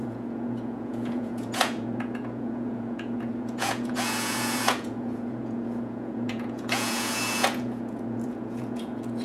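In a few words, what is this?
cordless drill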